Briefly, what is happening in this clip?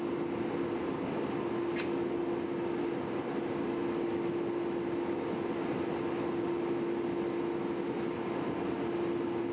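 Airbus A320-200 cabin noise in flight.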